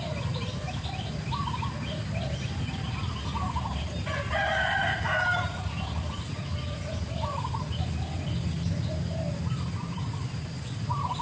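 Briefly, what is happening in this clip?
Birds calling outdoors: scattered short chirps.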